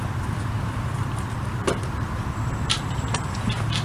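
Steady low hum, like a distant motor, with a few sharp ticks, the clearest about two seconds in and another about a second later.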